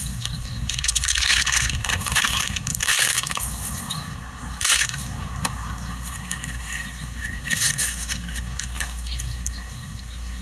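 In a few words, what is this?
pebbles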